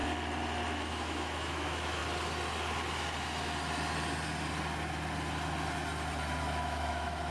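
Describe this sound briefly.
Iseki compact four-wheel tractor's diesel engine running steadily under load while it pulls a rear rotary tiller through a flooded rice paddy.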